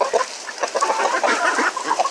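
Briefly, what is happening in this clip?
Several backyard hens clucking as they peck at food.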